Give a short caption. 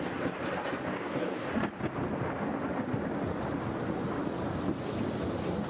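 Thunderstorm.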